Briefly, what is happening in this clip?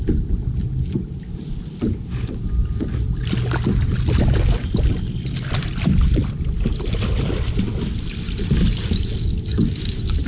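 Water lapping at a bass boat's hull with wind on the microphone, broken by scattered knocks and a metallic jingling of the Alabama rig's wire arms and blades as a bass is swung aboard and handled.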